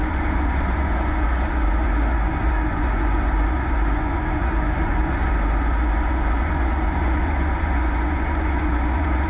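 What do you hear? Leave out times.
Super Late Model dirt race car's V8 engine running loudly and steadily, its pitch barely changing, heard from an on-board camera.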